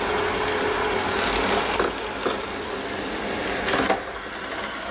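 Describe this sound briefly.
ILIFE A4 robot vacuum running over a tiled floor: the steady whir of its suction motor and brushes, with a few light knocks.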